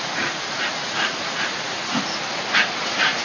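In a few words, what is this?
dog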